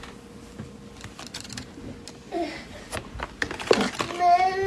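Light clicks and taps of small objects being handled at close range, with a faint steady hum in the first half. Near the end, a child's voice calls out in one short drawn-out note from farther off.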